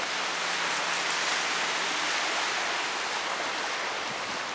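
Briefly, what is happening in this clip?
Rain-swollen spruit in flood, its fast brown floodwater rushing with a steady, even noise after heavy rains.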